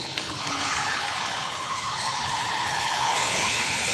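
Basketball being dribbled on a hardwood gym floor amid the general noise of a game in progress, with a few hand claps near the start.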